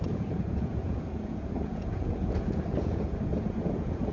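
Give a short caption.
Inside a Mercedes-Benz city bus under way: the steady low rumble of the engine and road, with scattered sharp clicks and rattles from the cabin.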